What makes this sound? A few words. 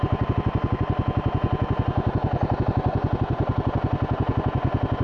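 motorcycle engine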